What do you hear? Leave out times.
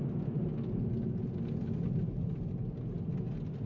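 Kia Ceed SW's 1.5 T-GDI turbocharged four-cylinder petrol engine running under way, mixed with tyre and road rumble, while the car is driven on a road. A steady low rumble that swells slightly now and then.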